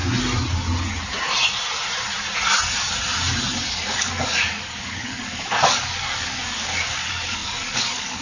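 Raw chicken pieces sizzling in hot oil in a pan, a steady hiss, while a slotted spatula stirs them, scraping and knocking against the pan every second or two.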